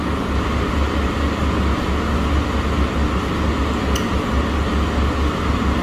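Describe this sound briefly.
Steady low hum of restaurant air conditioning, with a few light clinks of a ceramic spoon against a clay hot pot and a small bowl as broth is ladled out.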